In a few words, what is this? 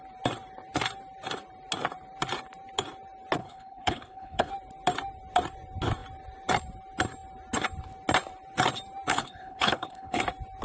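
metal detector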